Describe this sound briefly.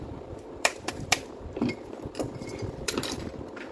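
Irregular sharp clicks and knocks of hard parts and hand tools being handled on a work surface, about a dozen.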